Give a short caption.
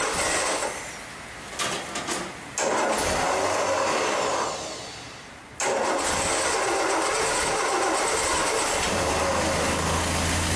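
1961 Land Rover four-cylinder petrol engine being started for the first time after a full rebuild, choke held open. It cranks and fires unevenly in short bursts.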